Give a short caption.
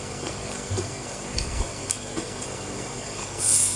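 Mukbang eating sounds: chewing fried chicken, with scattered small clicks and knocks of fingers and food against a plate, over a steady low hum.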